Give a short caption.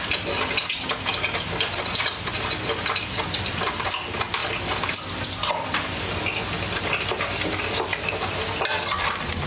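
Pork steak sizzling steadily on an electric grill, with close-miked eating sounds and a metal spoon stirring and scraping through thick lomi noodle soup in a metal pan.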